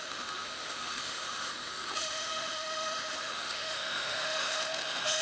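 Bolex magnetic film striper running, its motor and belt-driven pulleys and rollers drawing Super 8 film through to lay down a magnetic sound stripe. It makes a steady mechanical whir with a constant hum.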